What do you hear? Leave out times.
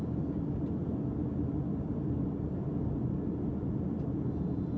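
Airliner cabin noise in flight: a steady low rush of engines and airflow heard inside the cabin, with a faint hum.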